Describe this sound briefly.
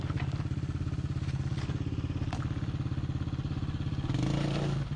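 Dirt bike engine running at low revs, pitch shifting with the throttle as the bike crawls over loose rock, with occasional knocks and clatter from rocks under the wheels.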